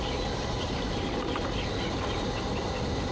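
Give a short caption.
Forest ambience.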